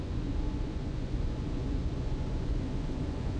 Recorded using two RODE NT1-As, spaced out by about half a meter, pointing at opposite windows.